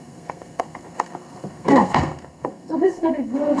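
A Kid Cuisine plastic frozen-dinner tray with its film cover being handled right against the microphone: light clicks and crinkles, then two loud knocks a little under two seconds in. A voice starts near the end.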